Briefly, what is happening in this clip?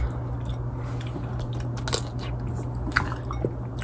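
A person chewing a mouthful of curry rice close to the microphone: small, soft mouth clicks at irregular intervals over a faint steady low hum.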